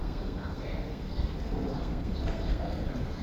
Soundscapes > Nature
20250513 0938 walk and birds phone microphone
walk and birds